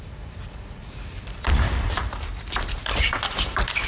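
Table tennis serve and rally: a loud thud about one and a half seconds in, then the quick, sharp clicks of the ball striking rackets and the table, several a second.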